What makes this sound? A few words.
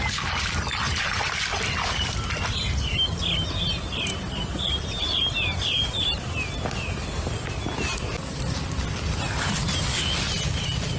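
water splashing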